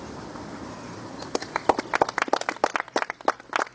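A small audience begins clapping about one and a half seconds in, with uneven, separate hand claps that keep going.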